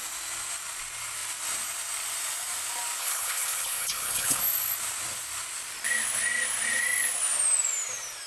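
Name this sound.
rotary tool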